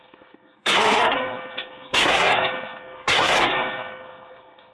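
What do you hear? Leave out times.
.45-calibre pistol firing on an indoor range. Four single shots.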